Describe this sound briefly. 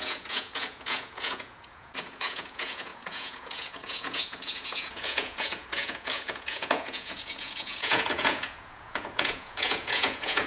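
Ratchet with an extension and a T30 Torx bit, clicking in rapid runs as six Torx screws are backed out.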